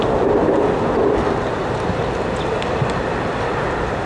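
Steady outdoor background noise with wind on the microphone and a few faint, scattered knocks.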